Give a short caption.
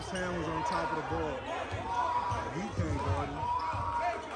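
Basketball being dribbled on a hardwood gym floor, mixed with spectators' voices and shouts that echo through the large hall.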